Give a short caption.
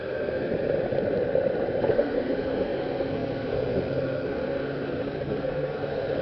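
Underwater ambient noise picked up by a camera in its underwater housing.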